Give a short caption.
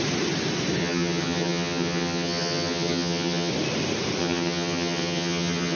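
Steady low rumble of street traffic, an even background noise with no clear tones.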